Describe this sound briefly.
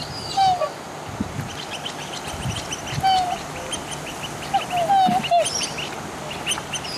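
Black swans calling on the water: many short, repeated honking calls, mixed with high chirps.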